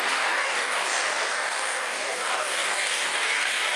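Steady, even hiss of background noise in a large sports hall, with a faint click or two of a table tennis ball near the end as the rally starts.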